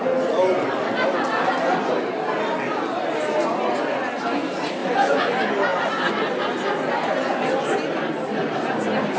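Many people talking at once: indistinct chatter from a gathered congregation, with no single voice standing out.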